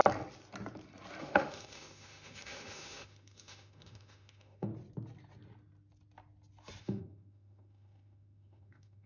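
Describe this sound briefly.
Unboxing a power strip: rustling, crinkling and tearing of the cardboard box and the strip's wrapping sleeve.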